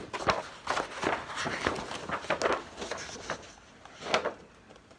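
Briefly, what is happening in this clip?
Pages of a large picture book being turned and the book handled.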